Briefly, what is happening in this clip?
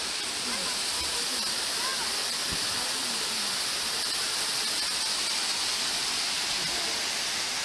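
Stone Mountain Falls, a waterfall sliding down a steep granite rock face, giving a steady, loud hiss of rushing water.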